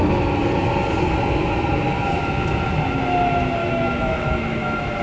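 Running sound of a Keikyu New 1000 series train from inside the car: the whine of its Mitsubishi IGBT-VVVF inverter motors falls steadily in pitch as the train slows, over a steady rumble of wheels on rails.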